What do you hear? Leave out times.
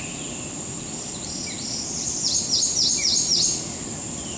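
Outdoor birdsong and insect ambience: a steady high insect drone under many short, high, falling chirps.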